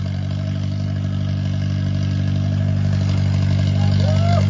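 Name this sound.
car engine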